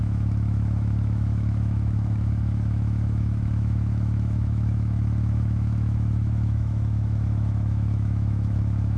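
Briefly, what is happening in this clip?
Kawasaki W800 Street's air-cooled parallel-twin engine running at a steady cruise through its stock exhaust: a low, even exhaust note with hardly any change in engine speed.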